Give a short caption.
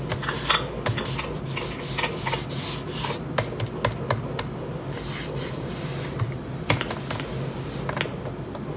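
Keypad buttons of a Polycom SoundStation 2 conference phone clicking as they are pressed. Two short two-tone dialing beeps sound.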